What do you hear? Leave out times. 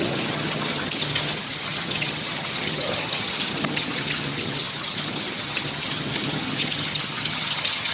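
Steady rain falling on paving and garden foliage, a dense patter.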